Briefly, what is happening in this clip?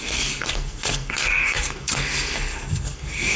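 Tarot cards being shuffled and handled on a table: a faint run of light snaps and slides of the cards.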